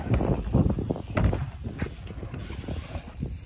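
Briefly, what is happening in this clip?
BMX bike riding a small wooden ramp: tyres rumbling over the wood, with many irregular knocks and clicks from the bike.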